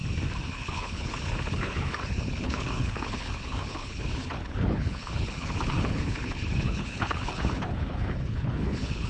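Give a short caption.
Wind rushing over the camera microphone and the tyres of a Yeti SB150 full-suspension mountain bike rolling fast over a dirt and leaf-strewn trail, with frequent small rattles and knocks from the bike as it descends.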